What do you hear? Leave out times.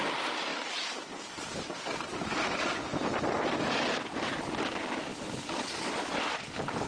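Loud wind rushing over the camera's microphone, surging and easing unevenly, from the speed of a skier going downhill with the camera.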